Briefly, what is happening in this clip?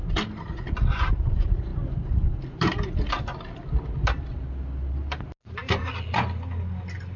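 Eating sounds: scattered sharp clinks of spoons on dishes, mixed with low murmured voices.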